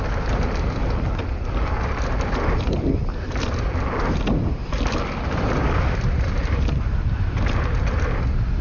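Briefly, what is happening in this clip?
Wind buffeting the microphone of a mountain bike rider's camera on a descent, over steady tyre and trail noise, with many short clicks and rattles from the bike.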